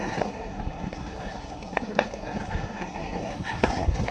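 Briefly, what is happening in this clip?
Mountain bike (Canyon Torque) riding a dirt trail: a steady rumble of tyres and wind buffeting the microphone, with frequent short clicks and rattles from the bike throughout.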